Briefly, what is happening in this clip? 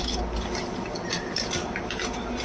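Indian ₹500 paper banknotes rustling and crinkling as they are handled and counted by hand, with many small irregular crackles and ticks.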